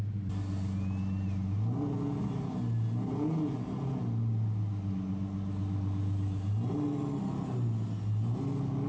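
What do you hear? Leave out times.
Lamborghini Murciélago LP670-4 SV's V12 engine running at low speed with several short throttle blips that rise and fall in pitch, between stretches of steady low running.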